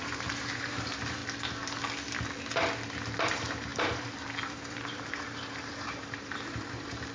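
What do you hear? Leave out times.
Beaten egg frying in oil on a hot tawa as an omelette sets: a soft, steady sizzle with small crackles.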